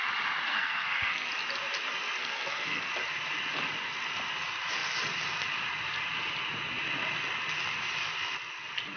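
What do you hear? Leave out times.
Steady hiss of water heating in a wok.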